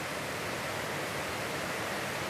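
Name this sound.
rain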